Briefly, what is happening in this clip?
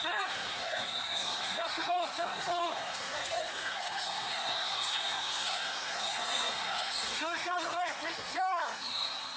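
Game noise in a large sports hall: many voices talking and calling out, and basketballs bouncing on the court floor, all echoing.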